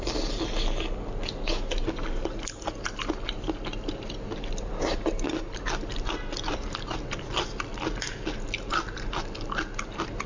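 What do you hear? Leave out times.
A person eating marinated tiger prawns: wet chewing and crunching made of many small clicks.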